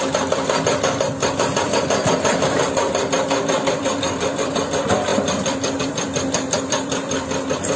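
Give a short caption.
Hydraulic breaker hammer on a Hyundai crawler excavator pounding rock in rapid, even blows, over the steady hum of the excavator's diesel engine.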